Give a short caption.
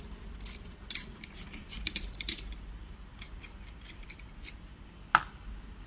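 Stainless steel valve parts and tools handled on a table: scattered metal clinks, light knocks and scrapes as the valve is taken apart.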